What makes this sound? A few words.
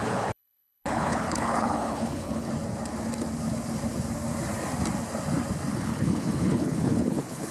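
outdoor ambience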